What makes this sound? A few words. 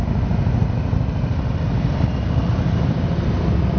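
motorcycle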